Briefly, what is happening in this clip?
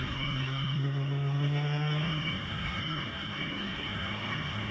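Yamaha R1 crossplane's inline-four engine ridden hard from on board, its pitch rising and falling with the revs.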